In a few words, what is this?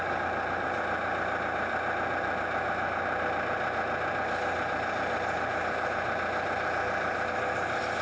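car engine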